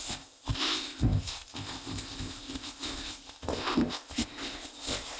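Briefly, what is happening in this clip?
A smiley-face scrub sponge in a gloved hand squishes and rubs through thick, foamy cleaning paste in a sink.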